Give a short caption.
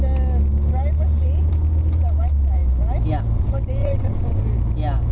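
A van's engine and road rumble heard from inside the cabin as it drives off.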